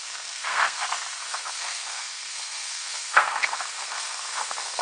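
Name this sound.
rain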